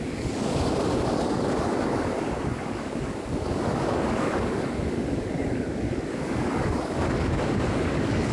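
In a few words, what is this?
ocean waves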